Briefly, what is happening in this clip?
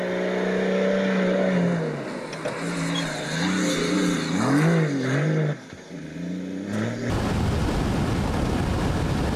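Rally vehicle's engine revving, its pitch holding, dropping and rising again several times, between stretches of a steady rushing noise.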